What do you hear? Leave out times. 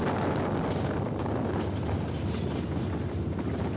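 Locomotive running light along a curve: a steady wheel-on-rail and engine rumble with a rattling clatter.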